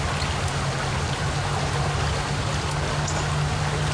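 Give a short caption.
Steady rush of water pouring out of a small dam's outlet tunnel into the pool below, with a low rumble under it and a few scattered faint ticks.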